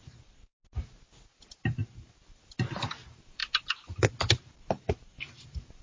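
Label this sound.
computer keyboard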